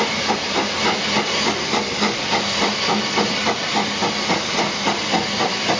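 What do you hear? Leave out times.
Narrow-gauge steam tank locomotive LYD hissing as it comes in.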